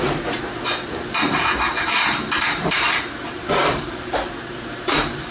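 Parts of a shelving rack being handled and fitted together: irregular light knocks and clicks over scraping and rubbing, with sharper knocks about 1.5, 2.5, 3.5 and 4.5 seconds in.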